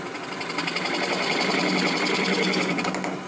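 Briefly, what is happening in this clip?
Wood lathe at low speed, about 700 rpm, with a sphere-cutting tool biting into a spinning wooden ball: a steady motor hum under a fast, chattering scrape of the cut.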